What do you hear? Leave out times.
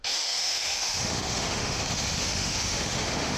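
Hand-held power drill running at speed, boring into rust-packed bolt holes in a diesel engine casting.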